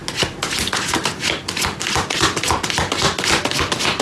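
A deck of tarot cards being shuffled hand to hand, packets of cards slapping and clicking in a quick, uneven run.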